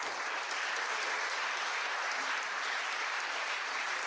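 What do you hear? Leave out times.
Audience applauding.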